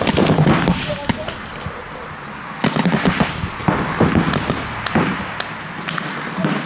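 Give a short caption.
Paintball markers firing in rapid strings of shots during a game, with voices calling out between them.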